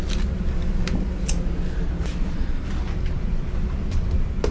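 Steady low rumble of a cargo ship's machinery heard inside a crew cabin, with a few light clicks and taps over it.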